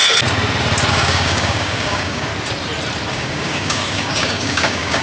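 A motor vehicle engine running close by: a short loud hiss at the start, then a low rumble that fades over a couple of seconds, with scattered light clicks.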